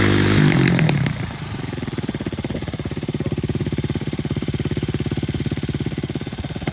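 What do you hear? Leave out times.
Sport quad ATV engine revving up and down hard as the rider spins the rear wheels in dirt, doing donuts and burnouts.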